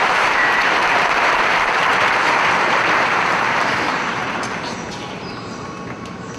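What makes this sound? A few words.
applause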